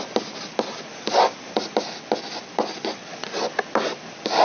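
Handwriting with a pen or stylus on a writing surface: a string of light, irregular taps and a few short scratching strokes as an equation is written out.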